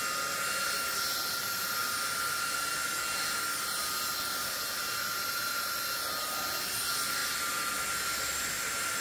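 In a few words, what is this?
vacuum cleaner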